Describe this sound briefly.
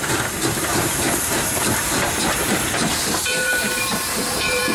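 2-8-0 Consolidation steam locomotive working past under steam, its exhaust chuffs coming faster and louder with hissing steam as it draws close.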